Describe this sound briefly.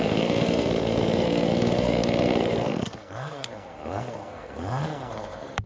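Stihl chainsaw running while branches are cut from a Sitka spruce.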